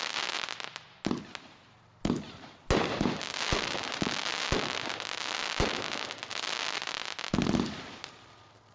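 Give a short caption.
Consumer aerial firework cake firing: a rapid run of sharp shots and bursts with dense crackling between them, in three volleys separated by two brief lulls.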